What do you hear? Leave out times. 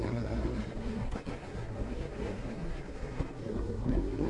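KTM Duke 390's single-cylinder engine under hard acceleration through the gears. Its pitch climbs steadily in each gear and drops back at each upshift.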